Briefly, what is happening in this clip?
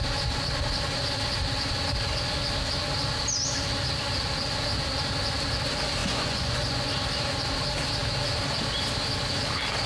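A steady, high insect trill over a low rumble of forest ambience.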